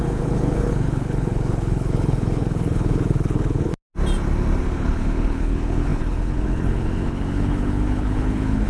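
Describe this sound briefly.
Triumph Scrambler 400 X single-cylinder engine running at road speed under rushing wind noise, heard from on the bike.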